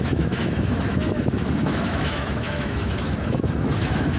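Passenger train rolling along the track, heard from aboard the car: a steady rumble of wheels on rail with light rattling.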